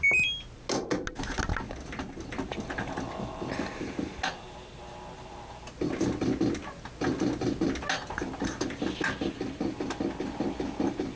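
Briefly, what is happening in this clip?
LG top-load washer control panel beeping.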